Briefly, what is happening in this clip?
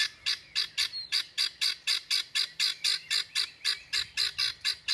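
Male helmeted guineafowl calling.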